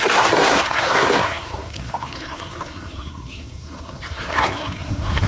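Shallow water splashing and trickling as a cast net is hauled in and gathered by hand, loudest about half a second in, with a smaller splash about four and a half seconds in.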